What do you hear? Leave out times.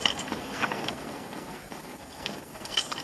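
Metal harness fittings clinking and jingling as a horse is handled in harness beside a horse-drawn wagon, over steady outdoor noise.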